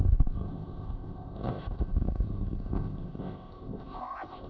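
Car driving on a wet road, heard through a dash camera inside the cabin: a steady low rumble of road and engine noise with a few light clicks. A short voice sounds near the end.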